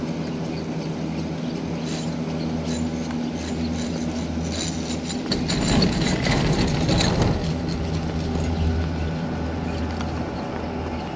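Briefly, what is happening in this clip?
Gondola lift's running haul rope humming steadily over the line sheaves.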